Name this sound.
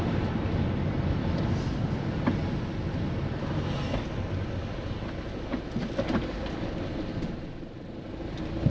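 traffic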